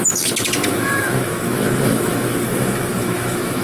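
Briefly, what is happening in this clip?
Ruby-throated hummingbirds at a nectar feeder.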